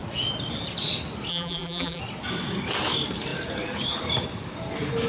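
Small birds chirping repeatedly in short high notes. A single sharp crinkle of newspaper sounds about two and a half seconds in.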